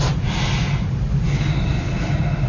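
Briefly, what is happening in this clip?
A steady low hum runs under everything, with scattered light taps and scrapes of a paintbrush.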